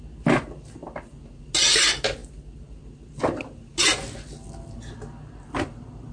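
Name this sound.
spoon and pot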